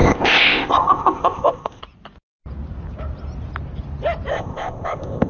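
A sudden loud swish or smack, then a quick run of short, pitched vocal cries. After a pause, faint scattered voices.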